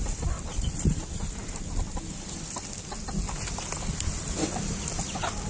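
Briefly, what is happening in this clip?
Chickens clucking faintly, with a few scattered clicks and knocks.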